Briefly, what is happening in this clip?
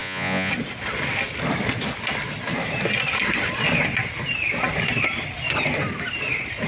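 Cow being hand-milked.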